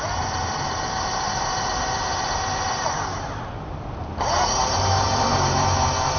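Cordless drill whining as it drills pilot holes through a rudder mounting bracket. It starts just after the beginning, winds down about three and a half seconds in, and starts again a second later, a little louder.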